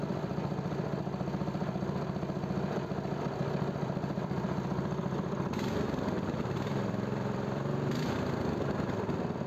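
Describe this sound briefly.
New 7 hp single-cylinder four-stroke engine with electric start running steadily.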